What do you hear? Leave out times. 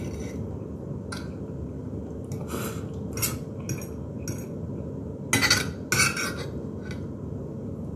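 Cutlery clinking and scraping against a plate during a meal, in scattered short clicks.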